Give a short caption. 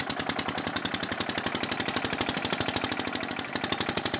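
Single-cylinder stationary diesel engine with a heavy flywheel firing up to drive a tubewell pump.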